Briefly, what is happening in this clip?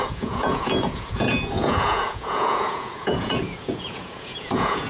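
Irregular metal clinks and knocks as a steering knuckle is handled and worked onto the splined front axle shaft.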